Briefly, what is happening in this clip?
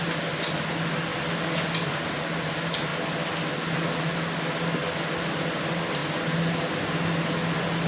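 Close-up mouth sounds of a person eating raw vegetables with the hands: chewing with scattered crisp clicks and crunches. A steady low hum runs underneath.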